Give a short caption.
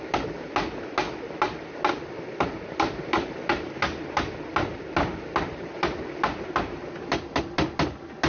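A bamboo chair frame being knocked together with a length of bamboo used as a mallet.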